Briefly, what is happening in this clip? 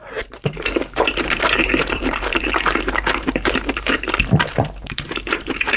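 Close-miked mukbang eating sounds: a wooden spoon scraping the last sauce off a stone plate.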